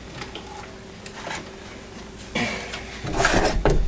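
Plastic-bodied cordless impact drivers being handled and shifted on a tabletop: a few light knocks, then from about three seconds in a loud stretch of rubbing and knocking as the tools are picked up and moved.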